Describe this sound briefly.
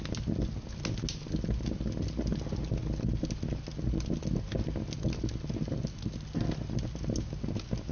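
Campfire crackling, with irregular snaps and pops.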